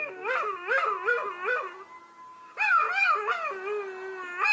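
Dog howling in wavering cries that rise and fall about four times a second. One run comes in the first two seconds and a louder one from about three seconds in, with a short cry near the end.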